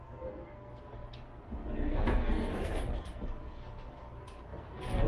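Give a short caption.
Kitchen handling noises while cooking: several irregular bursts of rustling and clatter.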